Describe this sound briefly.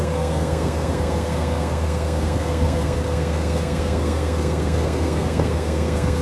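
Passenger train running along the track, heard from an open carriage window: a steady low rumble and rush of noise with a constant hum.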